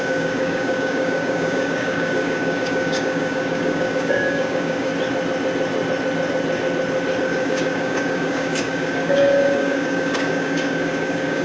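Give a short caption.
Steady electrical hum and whine of a standing electric train's onboard equipment.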